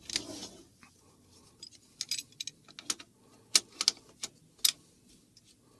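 Detachable AR-15 carry handle being seated on the upper receiver's rail and its clamp knobs turned: a string of light, irregular metal clicks and ticks, a louder one at the start and most of them bunched around the middle.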